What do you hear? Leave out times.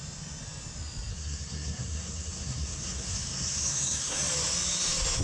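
Small toy quadcopter's four propellers whining overhead.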